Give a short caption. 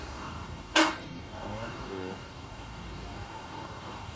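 A large intercity coach's diesel engine rumbles slowly by close at hand.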